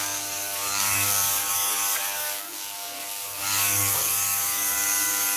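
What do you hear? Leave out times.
Corded electric hair clippers running with a steady buzz while cutting short hair.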